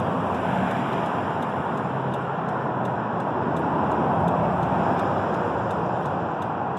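Steady rushing background noise that holds an even level, with no distinct events.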